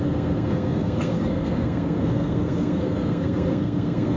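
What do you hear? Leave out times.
Steady cabin noise inside an Airbus A320neo with CFM LEAP-1A engines: an even, loud drone of engines and airflow with a constant low hum of several tones, unchanging throughout.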